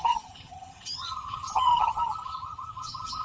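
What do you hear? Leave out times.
Zebra dove (perkutut) cooing over and over.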